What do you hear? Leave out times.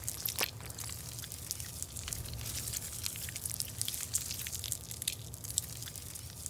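Thick foundation cream being squeezed out of a tube's nozzle: soft, wet crackling made of many small clicks over a low, steady hum.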